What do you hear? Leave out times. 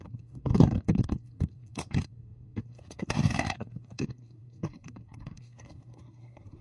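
Metal clinks and clanks as a chuck key and bars tighten an aluminum workpiece in a wood lathe's four-jaw chuck.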